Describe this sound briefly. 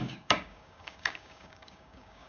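Wooden handle scales being pressed onto a cleaver's tang and clamped with one-handed bar clamps: irregular clicks and knocks of wood and plastic, with the clamps being squeezed tight.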